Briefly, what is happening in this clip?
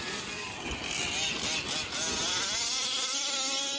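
Small two-stroke gas engine of a 1/5-scale RC off-road car revving hard, its pitch climbing and falling as the car accelerates and lets off.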